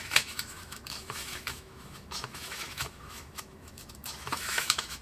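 Paper sketchbook pages being turned by hand: a string of quick paper flicks and rustles, with a longer rustle near the end.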